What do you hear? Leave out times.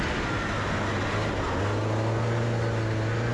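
Porsche 944's four-cylinder engine driven hard around a dirt rallycross course: its pitch climbs under acceleration and drops back again and again with each shift or lift, over the hiss of tyres on loose dirt.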